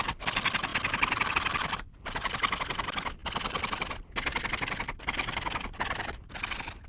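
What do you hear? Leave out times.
Jeweler's saw cutting thin annealed copper sheet.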